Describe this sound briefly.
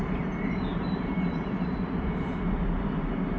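Steady low background rumble, with a few faint short bird chirps over it.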